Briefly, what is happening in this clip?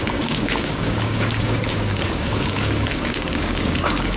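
Steady tropical rain falling on rainforest foliage, with many individual drops striking close by as separate sharp taps over the even hiss of the downpour.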